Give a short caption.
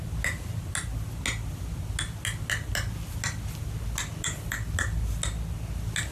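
Sharp clicks and taps of hands and fingers knocking together during a fast finger-tutting routine.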